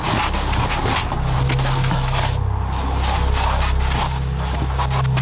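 Fast-forwarded footsteps going down a stone spiral staircase, heard as quick, irregular scuffs and taps with sped-up breathing, over a low steady drone.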